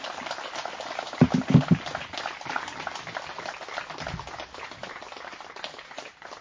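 Audience applauding: a dense patter of clapping that thins out and dies away near the end. A few low thumps stand out about a second in.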